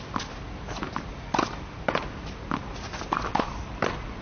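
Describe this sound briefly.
Tennis ball being hit with a racket against a practice wall, over and over.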